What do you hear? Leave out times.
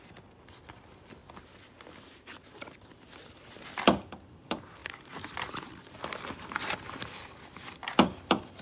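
Fabric travel backpack being handled: zippers pulled open and shut, with the nylon fabric rustling and scraping. A few sharp clicks or knocks from the bag's hardware come at intervals.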